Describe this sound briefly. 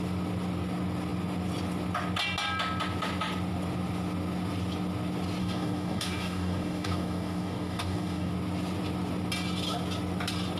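Steady low mechanical hum of kitchen equipment.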